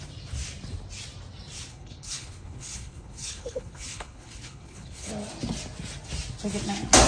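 Light clicks and taps, several a second, from a baby monkey being spoon-fed yogurt out of a metal bowl, with a few faint squeaky sounds. A loud rushing noise comes in about six and a half seconds in.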